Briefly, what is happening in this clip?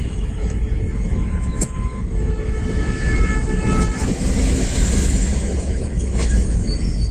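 Steady low rumble of a car's engine and tyres heard from inside the cabin while driving in traffic.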